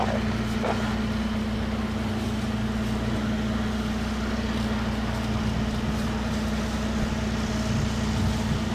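Steady low mechanical hum, like an idling motor, that holds unchanged throughout.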